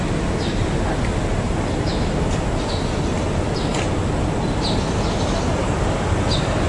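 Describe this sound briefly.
City street ambience: a steady low rumble of traffic, with small birds giving short high chirps now and then.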